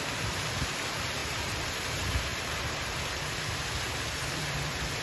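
Torrential typhoon rain falling steadily, with rainwater spilling over the gutter of a tiled roof in a heavy stream. The hiss of the rain stays even, with a low rumble beneath it.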